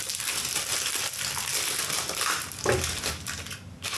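Plastic packaging rustling and crinkling as a small item is handled and unwrapped, with a light knock about three seconds in.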